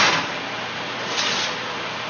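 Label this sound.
aluminium foil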